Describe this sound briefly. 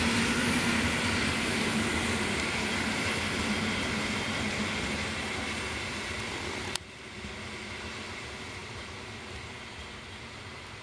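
Polregio EN57 electric multiple unit pulling out and running close past.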